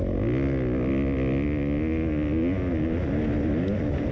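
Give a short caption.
2020 KTM 250 four-stroke motocross bike's single-cylinder engine revving hard while riding, its pitch climbing and dropping again and again as the throttle is opened and closed. Heard from the rider's helmet.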